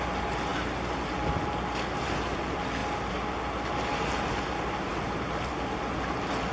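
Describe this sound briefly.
Steady wind on the microphone and water washing against concrete breakwater tetrapods, with a faint steady hum.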